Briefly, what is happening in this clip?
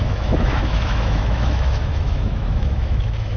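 Wind buffeting the microphone over the steady low rumble of a vehicle on the move.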